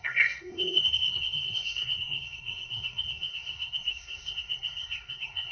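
A bird's faint, rapid, even trill held at one high pitch for about five seconds, starting about half a second in after a short rising chirp. A brief hummed note from a woman's voice comes just before the trill.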